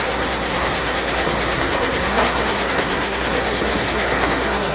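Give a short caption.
Rolls-Royce Corniche's 6.75-litre V8 idling steadily with a fast, even pulse.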